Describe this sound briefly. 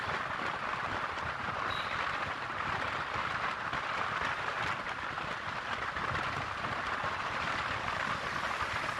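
Steady rush of wind and road noise from a vehicle moving at highway speed.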